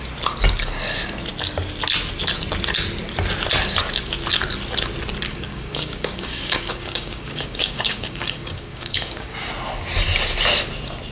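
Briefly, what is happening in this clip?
Close-miked eating: irregular chewing and biting with sharp wet mouth clicks and now and then a louder crunch.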